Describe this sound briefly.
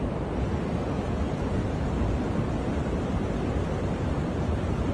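Creek water rushing over rocks, a steady, unbroken rush.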